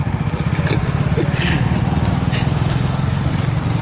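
A motorcycle engine running steadily with a low, even throb. A few faint voices come and go above it.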